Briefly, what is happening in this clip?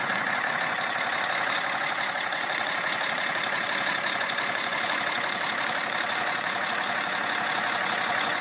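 350-horsepower Caterpillar diesel engine of a 1995 Freightliner FLD112 running steadily at idle, heard close up in the open engine bay.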